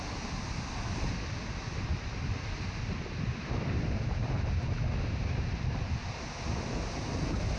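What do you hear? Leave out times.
Seljalandsfoss waterfall crashing into its plunge pool, a steady, dense rush of water heard from close behind the falls, with wind buffeting the microphone underneath.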